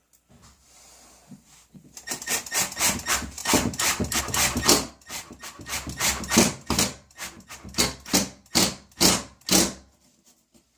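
Impact driver driving a screw into a wooden strip mounted on the wall, running in a quick series of short bursts from about one and a half seconds in to near the end.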